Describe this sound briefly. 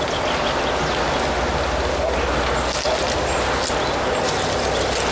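Tomato plants rustling, with scattered short snaps and clicks as tomatoes are picked off the vine by hand, over quiet outdoor ambience.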